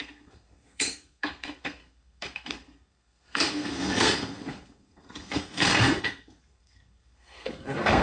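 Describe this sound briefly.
Dishes and cutlery clinking and clattering against a dishwasher's wire racks while it is loaded, in irregular bursts of knocks and rattles.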